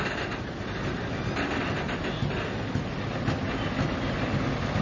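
Heavy-haul convoy passing close by: a steady rumble of the hauling trucks' engines and the many tyres of a multi-axle hydraulic modular trailer rolling under a load of about 1000 tonnes, with faint clicks and knocks.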